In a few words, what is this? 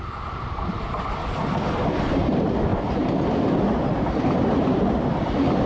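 train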